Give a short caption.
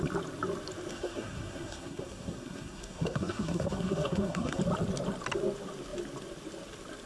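Scuba regulator breathing underwater.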